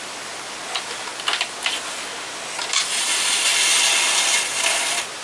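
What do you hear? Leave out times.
A few faint small clicks as stitches are lifted off the plastic needles of a Sentro knitting machine during cast-off.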